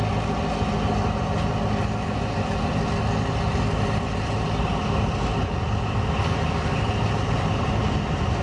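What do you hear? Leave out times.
Diesel locomotive No. 4213 running with a steady low engine drone as it hauls the train away.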